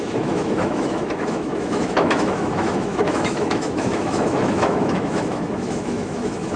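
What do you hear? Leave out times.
Great Western steam locomotive under way, heard from its footplate: the engine running, with the clatter of its wheels on the rails and irregular sharp knocks.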